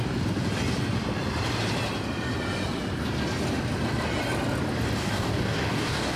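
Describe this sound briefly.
CSX double-stack intermodal freight train at a road crossing.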